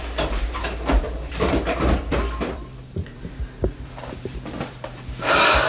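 Footsteps and light knocks, then a short rustling rush near the end as someone sits down on a bed.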